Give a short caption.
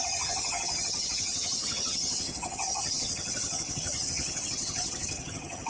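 Large circular sawmill blade ripping lengthwise through a thick teak beam, a steady high-pitched hissing cut.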